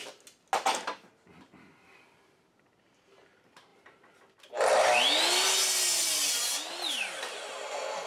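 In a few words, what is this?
miter saw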